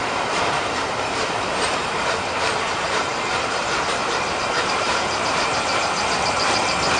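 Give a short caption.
Steam-hauled Pullman coaches rolling past on the rails.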